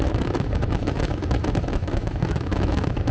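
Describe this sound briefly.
Aerial fireworks display going off in a dense, unbroken barrage of deep bangs.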